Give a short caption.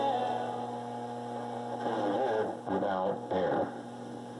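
Nordmende Rigoletto tube radio playing through its speaker.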